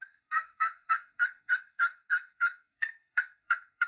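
Turkey friction pot call played with a wooden striker, sounding a long, even run of hen yelps, about three a second, each note breaking from a higher to a lower pitch.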